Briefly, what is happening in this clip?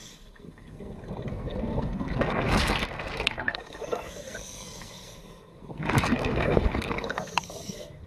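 Scuba diver's regulator breathing heard underwater.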